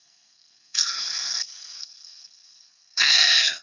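A man breathing audibly during a pause in his talk: a short breath about a second in, then a brief breathy vocal sound near the end.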